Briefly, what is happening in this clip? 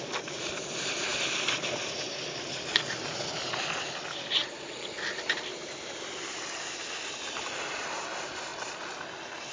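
Skateboard wheels rolling fast on asphalt, with wind rushing over the microphone.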